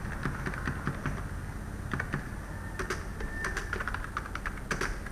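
Typing on a computer keyboard: an uneven run of quick key clicks as a line of text is entered, with one louder key strike near the end.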